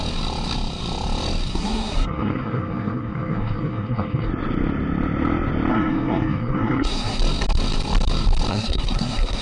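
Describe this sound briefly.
Trail motorcycle engine heard from on board, revving up and down as the bike is ridden through deep mud ruts.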